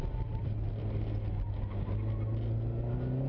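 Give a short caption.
1991 Toyota MR2 Turbo's turbocharged 2.0-litre four-cylinder engine, heard from inside the cabin.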